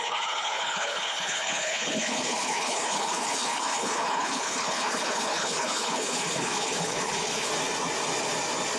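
StrikeMaster electric ice auger spinning up with a rising whine, then boring steadily through thick lake ice, cutting 'like butter'. A lower rumble joins about two-thirds of the way through.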